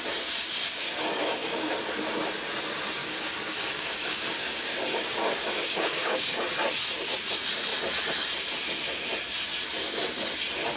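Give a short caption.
Compressed-air gravity-feed spray gun spraying DAP Weldwood contact adhesive.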